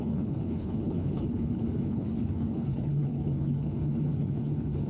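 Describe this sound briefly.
Cabin noise of a Boeing 737-800 taxiing, heard from a window seat by the wing: a steady rumble from the CFM56 jet engines.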